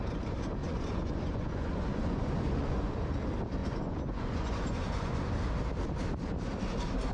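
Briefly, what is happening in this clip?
Long intermodal freight train's container-laden cars rolling steadily past on the rails, a continuous sound of steel wheels on track.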